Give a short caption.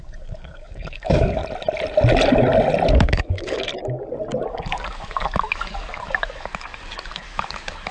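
Water splashing and sloshing around a camera at the surface as a swimmer moves through the water.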